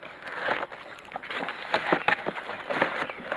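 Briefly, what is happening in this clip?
Handling noise.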